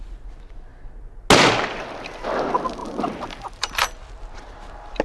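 A single .308 rifle shot, a 180-grain round fired into lake ice, about a second in; the report dies away over the next two seconds. Two sharp clicks follow about three and a half seconds in.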